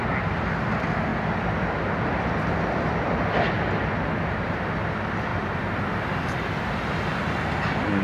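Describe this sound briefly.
Busy city street: a steady wash of traffic noise with low engine rumble and indistinct voices of passers-by.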